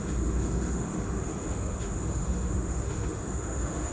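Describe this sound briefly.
Honey bees humming steadily on a frame lifted out of an open hive, under a continuous high-pitched trill of insects, with a few faint clicks from handling the frame.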